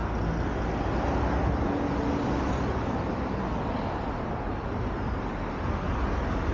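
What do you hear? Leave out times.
Road vehicle noise.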